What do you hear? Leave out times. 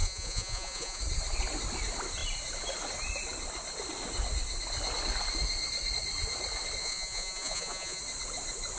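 Cicadas shrilling in a continuous summer chorus that swells and eases a few times, over the babble and splashing of a shallow stream.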